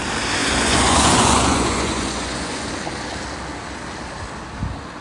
Sound effects > Vehicles
car sunny 11
car, engine, vehicle